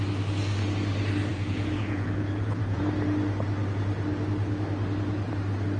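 Steady low machine hum under an even hiss, with a higher hiss that fades out about one and a half seconds in.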